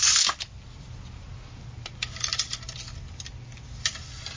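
Steel tape measure blade rattling and scraping along a wooden 2x4 in a short burst at the start, then a few light metallic clicks of the tape case and blade.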